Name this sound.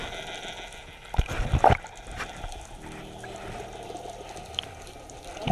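water splashing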